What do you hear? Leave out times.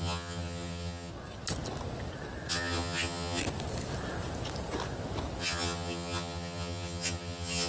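Close-up eating: crisp bites into raw spring onion and chewing, with about ten sharp crunches at irregular intervals.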